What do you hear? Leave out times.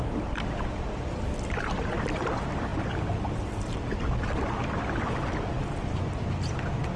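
Canoe paddle dipping and pulling through calm river water.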